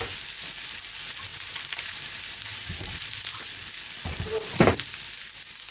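Fried nodoguro (blackthroat seaperch) with green beans and leeks sizzling in a frying pan after soy sauce and sake have gone in, a steady hiss with small crackles. A single knock about four and a half seconds in.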